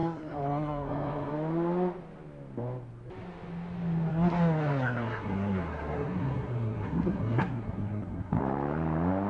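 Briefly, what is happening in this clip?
Rally car engine revving hard, its pitch climbing in steps with gear changes.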